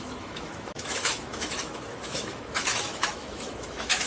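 Metal utensils clinking and scraping against a stainless-steel food tray and bowls, in about eight short, sharp knocks over a steady background murmur.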